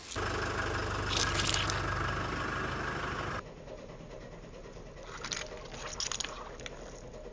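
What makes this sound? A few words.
car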